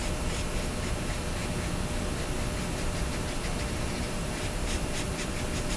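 Paintbrush strokes of acrylic paint on Bristol paper: soft, scratchy brushing swishes, with a quicker run of strokes near the end.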